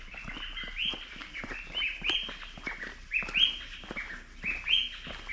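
A dawn chorus of many birds, with several short calls a second overlapping. Each call sweeps up and then falls back.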